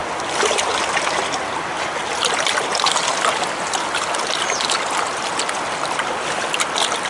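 Lake water lapping and trickling against the rocky shore and a wooden post, with scattered small splashes and clicks.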